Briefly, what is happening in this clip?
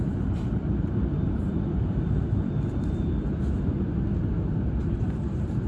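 Steady low rumble inside the cabin of an E5-series Shinkansen train under way, with faint high clicks and squeaks now and then.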